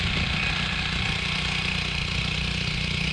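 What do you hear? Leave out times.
Small outboard motor running steadily, pushing an inflatable boat along, with water rushing past the hull.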